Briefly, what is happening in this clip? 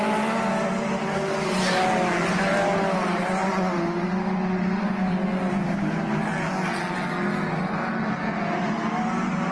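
Several dirt-track race cars running together on the oval, their engines revving up and down as they race through the turns.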